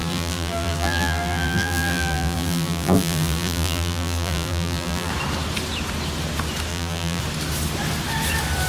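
A rooster crowing twice in the background, one long call early on and another near the end. About three seconds in, a single sharp knock is the loudest sound, over a steady low hum.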